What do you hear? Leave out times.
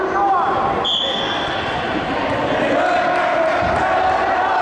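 Gymnasium crowd noise at a wrestling match: spectators and coaches calling out and cheering, with thuds on the mat, echoing in the large hall.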